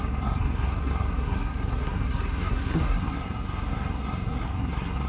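Engine of a work lift idling steadily, an even hum that holds the same pitch throughout.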